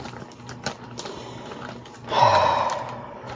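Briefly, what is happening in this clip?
Light clicks and taps of makeup brushes and small plastic containers being handled.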